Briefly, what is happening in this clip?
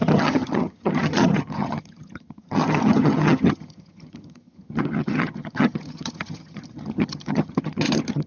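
Underwater sound picked up by a camera held in a shallow river: irregular bursts of gurgling water with crunches and scrapes of the camera against the gravel bed.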